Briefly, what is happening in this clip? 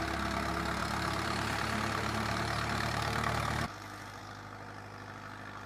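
Diesel tractor engines under heavy load, hauling sugarcane trolleys.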